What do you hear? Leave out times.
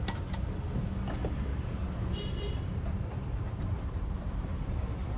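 Road traffic.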